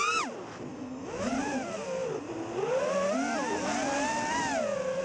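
FPV freestyle quadcopter's brushless motors and propellers whining, the pitch swooping up and down again and again as the throttle is punched and cut. A steep climb comes in the first half-second, and another sharp climb and drop comes near the end.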